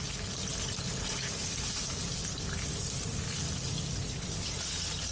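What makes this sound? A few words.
frying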